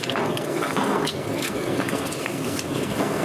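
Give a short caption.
Youtiao dough sticks frying in a shallow tray of hot oil: a dense, steady sizzle dotted throughout with many small sharp crackles and pops.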